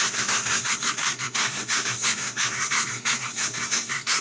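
Hand-twisted salt grinder crushing coarse pink salt crystals: a quick, even run of gritty rasps, about six a second.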